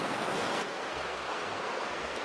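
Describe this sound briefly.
Waterfall and river rushing through a narrow basalt gorge: a loud, steady rush of water.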